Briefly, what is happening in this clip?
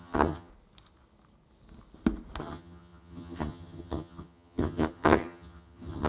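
The paper wrapper of a dark chocolate bar crinkles and tears as the bar is unwrapped.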